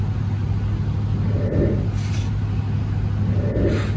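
A steady low hum throughout, with two short, breathy exhales about two seconds apart from a man straining through pull-ups on an outdoor bar.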